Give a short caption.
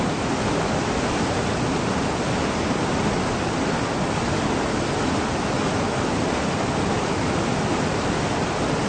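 Rocky mountain stream and small waterfall rushing over boulders: a steady, unbroken rush of water that neither rises nor falls.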